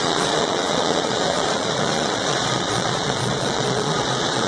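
Several wet/dry shop vacuums running steadily, sucking up floodwater, a loud constant noise.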